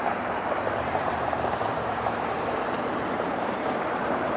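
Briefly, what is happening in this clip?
Boeing 777-300ER's GE90-115B jet engines running for takeoff, a steady loud jet noise with no breaks.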